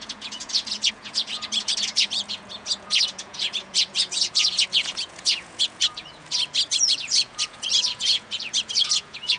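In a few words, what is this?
sparrow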